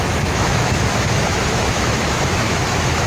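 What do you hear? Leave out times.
Fountain water running steadily: a stepped cascade and jets from wall spouts splashing into a shallow pool, an even rushing splash.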